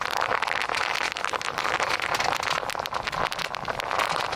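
Bubble wrap popping under a slowly rolling truck tire: a dense, steady crackle of many small pops.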